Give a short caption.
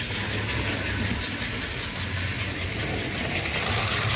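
American Flyer S-gauge electric toy trains running on a layout.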